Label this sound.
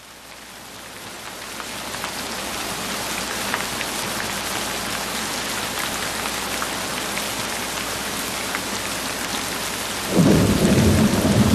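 rain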